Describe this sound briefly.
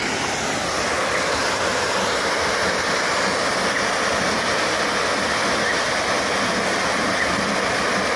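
Waterfall.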